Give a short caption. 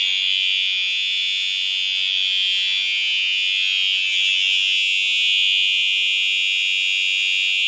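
Fire alarm horns, among them a Siemens MT horn strobe, sounding one loud, steady continuous horn tone, set off by a manual pull station.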